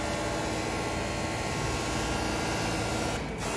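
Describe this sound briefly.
The small petrol engine of a Poulan Pro machine running steadily.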